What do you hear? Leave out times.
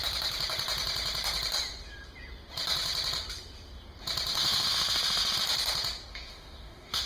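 Airsoft guns firing rapid full-auto bursts.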